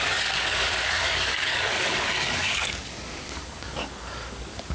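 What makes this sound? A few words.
pouring water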